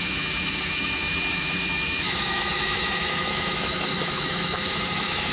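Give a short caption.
Cordless electric drill running steadily as a makeshift outboard, spinning a dinghy's propeller through a one-to-one shaft: a continuous motor whine over water churning from the propeller wash.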